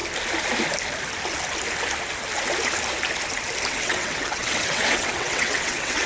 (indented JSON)
{
  "title": "Troyes, France - Tributary stream",
  "date": "2017-08-03 09:35:00",
  "description": "In Troyes, there's a lot of tributary streams, affluents and canals, nourishing the Seine river. This is here one of the alive stream, joining the Seine river : the Trevois canal.",
  "latitude": "48.30",
  "longitude": "4.08",
  "altitude": "103",
  "timezone": "Europe/Paris"
}